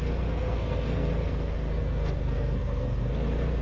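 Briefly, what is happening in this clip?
Polaris RZR Pro XP's turbocharged twin-cylinder engine heard from inside the cab as the side-by-side drives over sand dunes, the revs rising and falling repeatedly as the throttle comes on and off.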